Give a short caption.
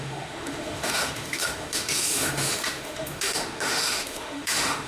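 A metal spoon clinking and scraping against an aluminium pressure cooker as moong daal lentils are stirred through the masala.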